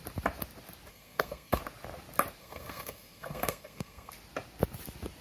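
Clear plastic and cardboard doll box being handled and opened by hand: irregular crinkles and sharp clicks from the plastic packaging.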